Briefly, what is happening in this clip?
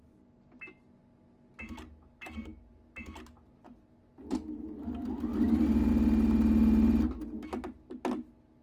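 Computerized sewing machine stitching a short patchwork seam joining two half-square triangles.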